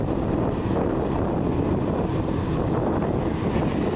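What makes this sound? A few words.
turboprop aircraft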